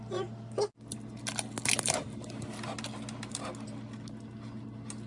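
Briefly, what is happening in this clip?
A paper shopping bag and its tissue crinkle, with a run of light clicks and taps as a small fragrance-oil bottle and a plastic plug-in diffuser are handled.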